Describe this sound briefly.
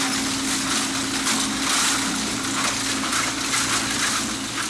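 SSI Quad four-shaft industrial shredder tearing up vacuum cleaners: a loud, continuous crackling and crunching of plastic and metal being cut apart.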